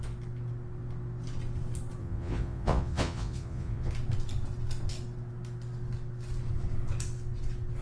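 Soft plastic rustles and light clicks as a trading card is slid into a clear plastic sleeve by hand, over a steady low hum. The handling gets louder near the end.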